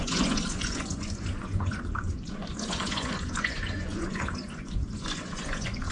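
Water poured from a bowl over dreadlocks, trickling and splashing into a plastic basin below as the hair is rinsed.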